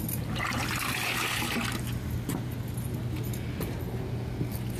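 A sponge dipped into a plastic bucket of water and squeezed out, splashing and dripping for about a second, about a second in, over a steady low hum.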